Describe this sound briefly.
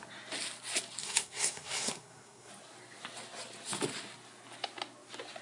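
Handling noise: scattered rustles and clicks with a few soft thumps.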